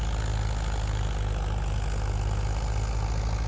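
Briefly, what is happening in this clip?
Diesel engines of a Swaraj 744 FE and a Mahindra 575 DI XP Plus tractor running steadily under load as they pull land levellers across loose soil.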